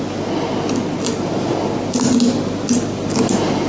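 Light, scattered clicks and taps of small parts being handled at a fly-tying vise, mostly in the second half, with a cluster of them a little over two seconds in.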